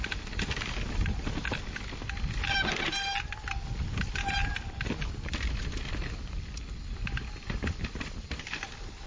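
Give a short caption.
Orbea Rise mountain bike being ridden over a trail, with tyre rumble, wind on the helmet camera and a steady clatter of small knocks and rattles from the bike.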